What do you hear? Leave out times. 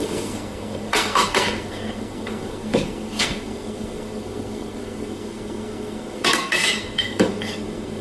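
Metal spoon and utensils clinking against a stainless steel mixing bowl and dishes, in several separate short clatters, over a steady low background hum.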